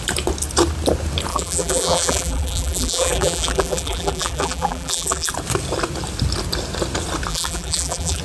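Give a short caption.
Close-miked biting and chewing of sticky glazed pork large intestine: a steady run of irregular short mouth clicks and smacks, with a few louder smacks along the way.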